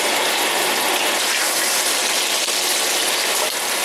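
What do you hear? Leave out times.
A steady hiss while oil heats in a nonstick wok over high heat.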